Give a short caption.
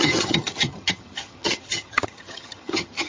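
A hand chisel chipping and scraping at thick ice and frost built up inside a freezer.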